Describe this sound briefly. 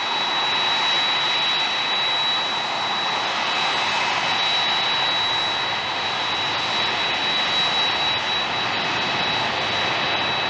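Boeing 787-8 Dreamliner's twin General Electric GEnx-1B turbofans at takeoff thrust on the takeoff roll: a steady rushing jet noise with a high whine held on one pitch.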